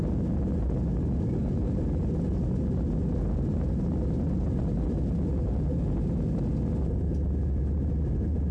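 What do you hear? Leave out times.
Jet airliner engines spooling up to takeoff thrust, heard from inside the cabin.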